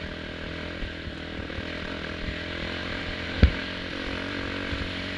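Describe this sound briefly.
Kawasaki KX450F motocross bike's single-cylinder four-stroke engine running as it is ridden over rough ground, its pitch rising and falling with the throttle. Several sharp knocks and some clatter come from the bike striking stones.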